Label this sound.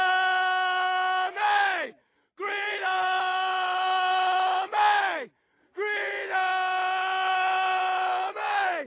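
human voice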